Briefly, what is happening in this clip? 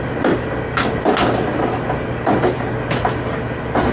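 Eggs being set one at a time into a clear plastic egg holder tray: about a dozen light, irregularly spaced clicks and taps of eggshell against plastic.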